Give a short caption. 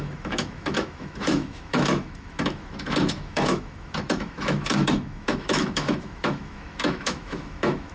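Hand ratchet wrench clicking in short, irregular strokes as a bolt is backed out, with small metal clicks and knocks all through.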